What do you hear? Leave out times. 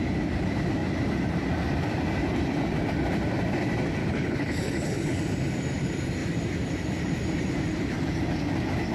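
Freight cars rolling past at speed.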